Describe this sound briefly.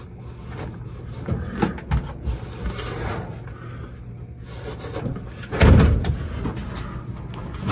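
Network cable and pull string being dragged by hand through a hole in wooden basement framing: irregular rustling and scraping.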